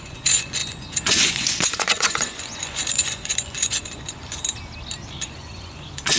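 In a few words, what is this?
rifle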